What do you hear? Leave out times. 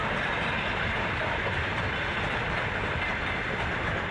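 Suburban electric multiple-unit train running past on the rails.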